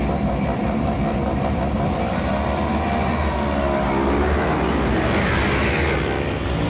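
A grid of road-racing motorcycles revving, then launching away together at a race start. Several engines rise in pitch as the pack accelerates, about two to five seconds in.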